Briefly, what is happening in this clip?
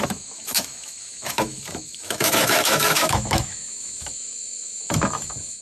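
A hand saw cutting wood in quick, even strokes.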